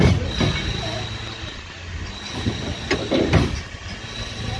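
Train running slowly along the track: a low steady rumble with two pairs of sharp knocks, the first near the start and the second about three seconds in.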